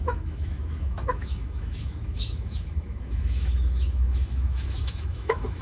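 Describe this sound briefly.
Chickens clucking.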